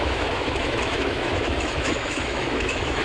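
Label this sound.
mountain bike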